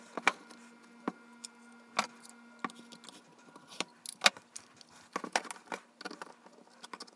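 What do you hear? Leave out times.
Plastic clamshell housing of a Cat Pumps hot-water pressure washer wand being pried and pulled apart with a flathead screwdriver.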